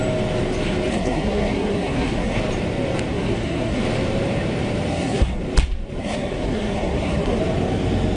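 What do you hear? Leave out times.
City bus running slowly through streets, heard from on board: a steady low drone with a thin whine that rises and falls in pitch as the bus speeds up and slows.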